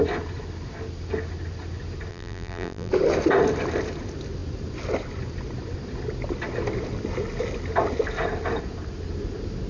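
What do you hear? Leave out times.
Scattered splashes and knocks as a hooked Chinook salmon is brought alongside a small boat and scooped into a landing net, over a steady low hum.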